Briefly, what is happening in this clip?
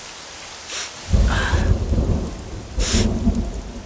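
Steady rain.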